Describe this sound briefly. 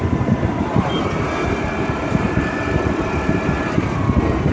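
Wind buffeting the microphone on a moving scooter, over the scooter engine's running with a faint whine that glides up and down in pitch.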